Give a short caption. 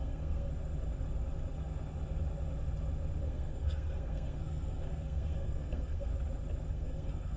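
Fire engine's diesel engine running as the truck drives on an icy road: a steady low rumble of engine and road noise.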